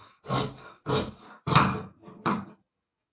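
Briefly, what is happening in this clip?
Tailor's scissors cutting through dark suiting cloth on a cutting table.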